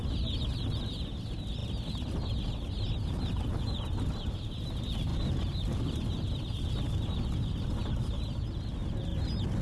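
Low, steady rumble of a vehicle driving along a road. Over it runs a continuous stream of rapid, high chirps from an unseen source.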